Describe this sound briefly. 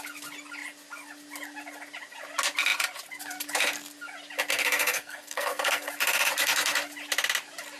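Glue roller run along the edges of walnut boards on a wooden workbench: three passes of rapid rattling clicks.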